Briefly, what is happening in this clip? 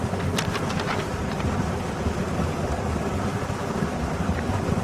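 Wind buffeting an outdoor microphone, a steady rushing noise with an uneven low rumble.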